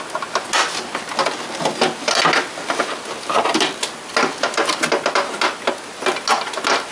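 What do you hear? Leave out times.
Irregular clicks, taps and clinks of a hand tool, nuts and cable hardware being handled against a MIG welder's sheet-metal case, some coming in quick little clusters.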